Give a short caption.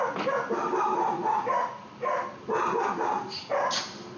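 Miniature dachshund puppy barking over and over in quick, short barks.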